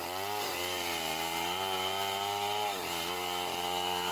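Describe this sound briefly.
Two-stroke chainsaw ripping lengthwise along a felled log, running loud at high speed under load.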